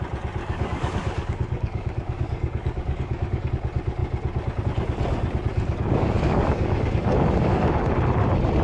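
Fishing boat engine running with a rapid, even chugging pulse, getting louder about six and a half seconds in.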